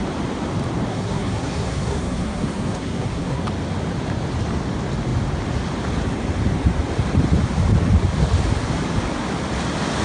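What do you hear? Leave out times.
Wind rushing over the microphone of a moving beach land yacht, with surf breaking along the shore.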